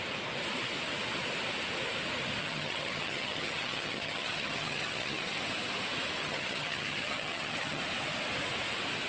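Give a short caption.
Steady rushing of a waterfall, about 10 metres high, falling water heard as an even noise.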